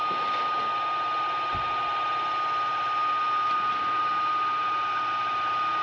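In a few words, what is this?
log splitter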